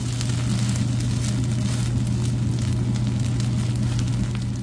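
Seafood and chive pancake frying in oil in a pan, sizzling and crackling steadily over a steady low hum. There is one sharp click right at the start.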